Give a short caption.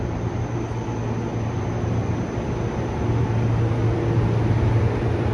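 E353 series electric train running alongside a station platform.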